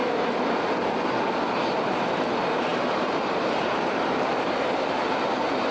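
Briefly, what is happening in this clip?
Jet airliner's engines running steadily: a constant rushing noise with a faint, steady whine, neither rising nor fading.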